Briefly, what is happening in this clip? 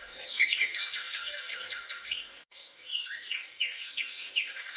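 Several birds singing and chirping at once, a dense chorus of quick trills and rapidly repeated notes that overlap without a break.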